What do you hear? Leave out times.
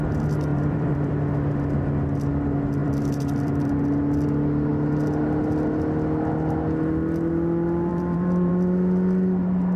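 McLaren 600LT's twin-turbo V8 heard from inside the cabin while driving.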